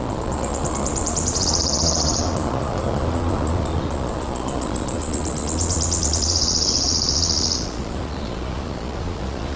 Le paysage sonore en sortant de la grotte de Banges, un pouillot siffleur en solo, grand corbeau, un peu de vent dans les feuillages et les bruits de la route des Bauges.
France métropolitaine, France, 9 June, 18:00